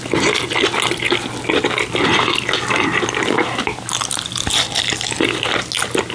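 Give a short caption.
A person chewing and biting into a bacon cheese hot dog and fries, with many short wet smacks and clicks of the mouth.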